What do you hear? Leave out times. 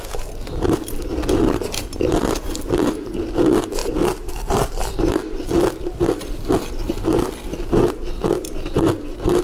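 Crunching and chewing of crumbly green frozen ice chunks eaten by the spoonful: many sharp, crisp crunches over a steady chewing rhythm.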